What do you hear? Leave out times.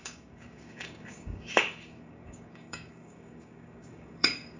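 Metal spoon clinking and scraping against a ceramic bowl while mixing butter with seasonings: irregular sharp clicks, sometimes a few in quick succession.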